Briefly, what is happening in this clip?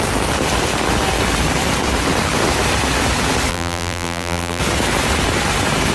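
Heavy rain pouring onto a wet road, a dense steady hiss.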